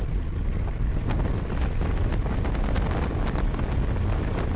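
Wind rushing over the microphone of a motorcycle rider moving at road speed, a steady low rumble with the ride's engine and road noise underneath.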